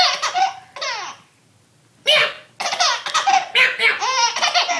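A baby laughing in high-pitched bursts. After a short pause near the middle comes one loud burst, then a quick run of short laughs.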